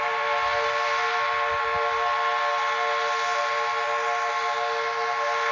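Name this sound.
steam whistle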